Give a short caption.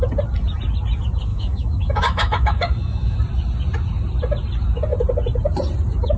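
Chickens clucking in short low notes, in two spells.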